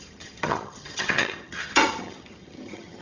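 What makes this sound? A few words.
griddle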